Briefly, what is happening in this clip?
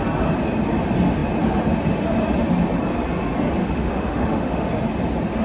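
Passenger train coaches rolling past along a platform: a steady rumble of wheels on rail.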